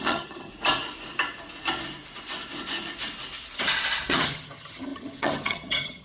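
A steel pipe coupling being screwed by hand onto the threaded end of a galvanized pipe held in a vise: metal threads rubbing and rasping, with several sharp metallic knocks as the fitting and a pipe wrench are handled, the loudest a little past four seconds in.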